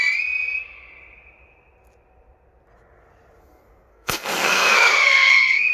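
Umarex Ratterpatronen-SL 15mm pyrotechnic cartridges: the whistling effect of one cartridge wavers in pitch over a hiss and fades out about half a second in. A second cartridge goes off with a sharp crack about four seconds in, and its loud, wavering whistle runs for about two seconds before tailing off.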